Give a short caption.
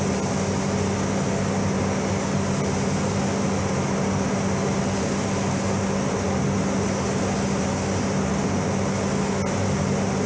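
Paint spray booth in use: a steady rush of air from the booth's ventilation fans and a compressed-air spray gun spraying paint, over a constant low hum.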